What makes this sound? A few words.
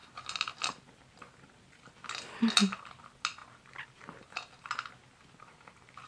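dog eating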